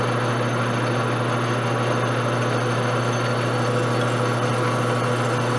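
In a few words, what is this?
lathe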